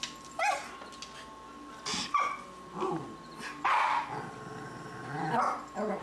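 Dog barking at a cat during play: single sharp barks about every one and a half seconds, four in all.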